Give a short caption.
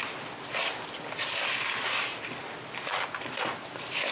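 A utensil stirring dry, crumbly cookie dough in a plastic mixing bowl: an irregular run of clicks and scrapes as it knocks and drags against the bowl and through the flour mixture.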